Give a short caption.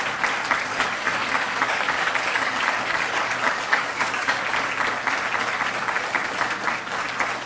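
Audience applauding: many hands clapping at once, breaking out suddenly and going on steadily.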